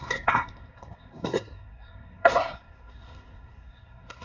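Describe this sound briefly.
Stainless steel cook pots and lid clinking and knocking together as they are unstacked and set down.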